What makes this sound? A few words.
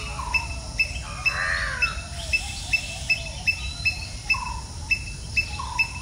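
bird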